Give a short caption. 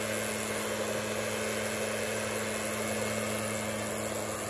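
Stihl backpack leaf blower's two-stroke engine running steadily at high speed, with a constant rush of air from the nozzle.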